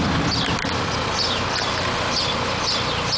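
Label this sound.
crane engine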